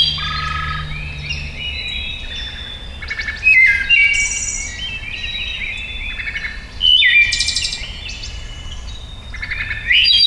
Wood Thrush Dawn Chorus May 4,2008 La Farge, Wisconsin